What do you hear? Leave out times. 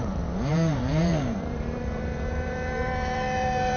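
Radio-controlled model airplane's engine running in flight overhead.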